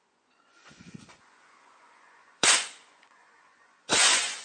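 Air pistol being cocked, a short clatter about a second in, then two sharp cracks of air-pistol shots, the first just under three seconds in and the second about four seconds in, fading a little more slowly.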